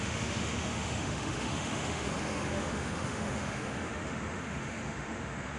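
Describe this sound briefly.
A steady rumble and hiss of distant vehicle noise, holding level with no distinct events.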